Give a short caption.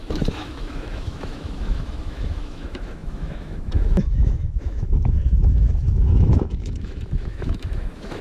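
Mountain bike riding over dry, rocky dirt singletrack, heard through a GoPro's microphone: wind buffets the mic, tyres crunch on dirt, and the bike clatters and knocks over bumps.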